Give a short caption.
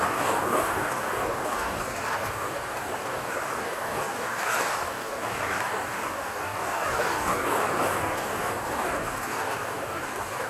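Sea waves washing against a rocky shore, with wind on the microphone.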